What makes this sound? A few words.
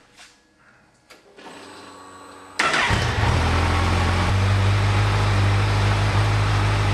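motorcycle engine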